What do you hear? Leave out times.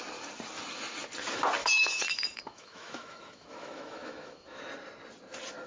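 A glass breaking.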